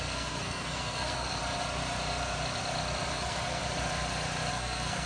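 An engine running steadily at a constant idle, a low even hum that does not change.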